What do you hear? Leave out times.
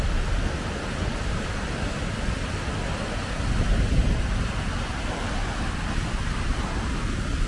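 Fast-flowing whitewater creek rushing over rocks, a steady roar of water.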